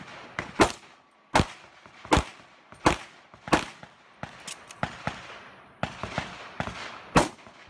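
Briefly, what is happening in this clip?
Pistol shots fired in rapid strings: single shots and quick pairs, with short pauses between strings.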